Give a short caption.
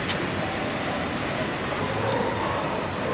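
Steady road traffic noise from passing motor vehicles.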